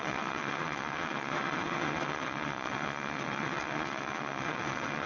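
RYQ 3 turbocharger balancing machine running, the turbo core spinning at a steady speed during an unbalance measurement: an even, steady rushing noise.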